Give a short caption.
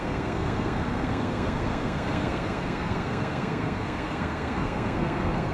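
Steady rushing noise of ocean surf on a beach, with wind buffeting the microphone.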